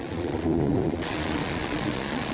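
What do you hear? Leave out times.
Thunder rumbling over heavy rain.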